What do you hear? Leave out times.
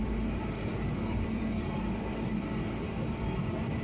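Diesel engine of a wheeled asphalt paver running steadily: a continuous low rumble with a steady hum.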